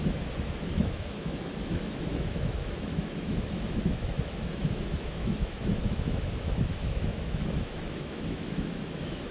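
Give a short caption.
Wind buffeting the microphone in uneven gusts, a low rumble that swells and falls, over the steady rush of a shallow river.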